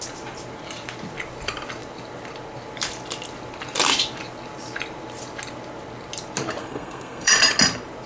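Mukbang eating sounds: chewing and biting, with scattered light clicks of dishes and utensils and a short burst of louder clatter near the end.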